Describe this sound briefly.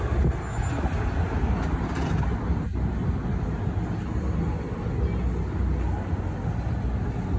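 Outdoor street ambience: a steady low rumble of road traffic, with a couple of brief clicks.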